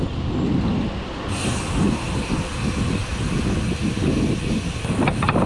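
Riding noise from a bicycle on a road: wind buffeting the microphone in a fluttering low rumble, mixed with passing traffic. A steady hiss joins about a second in and stops just before the end.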